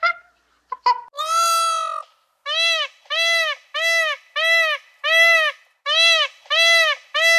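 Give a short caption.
Goose honking.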